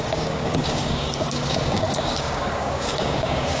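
Soft, irregular footsteps and scuffs on dirt ground with a few handling taps, over a faint steady low hum.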